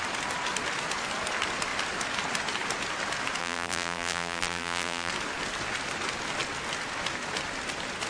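Arena audience applauding: dense clapping from a large crowd, easing slightly near the end.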